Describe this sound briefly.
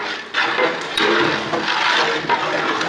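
Long-handled metal ladle stirring thick green masala gravy in a large aluminium cooking pot: wet sloshing and scraping.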